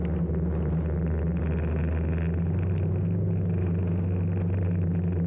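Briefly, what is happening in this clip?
Honda CBR500R's parallel-twin engine running at cruising speed, its note shifting slightly a few times with the throttle. Wind and the hiss of tyres on a wet road run under it.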